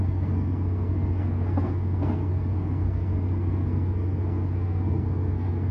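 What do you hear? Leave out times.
Steady running noise inside an Irish Rail Class 2800 diesel railcar under way.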